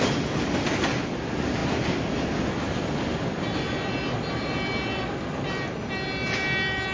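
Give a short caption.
Vintage New York City subway train running on an elevated steel structure, with rumbling and clickety-clack of wheels on rail joints.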